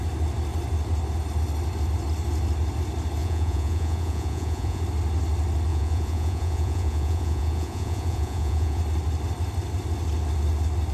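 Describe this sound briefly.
Diesel engine of a Hitachi diesel-electric locomotive running on a test start after a breakdown.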